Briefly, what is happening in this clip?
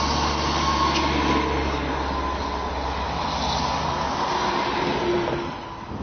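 Tractor-trailer trucks passing on a highway: diesel engines droning steadily over tyre and traffic noise.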